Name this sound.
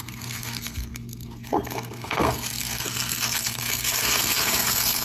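tissue paper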